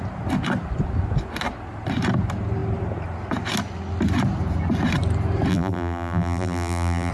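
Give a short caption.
Irregular sharp knocks and clicks, about a dozen spread unevenly, like a horse's hooves shifting on a wooden platform, over a steady low hum.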